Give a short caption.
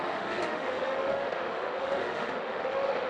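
Ferrari 458 Challenge race cars' V8 engines at high revs as a pack runs through the circuit. Several engine notes rise and fall over one another early on.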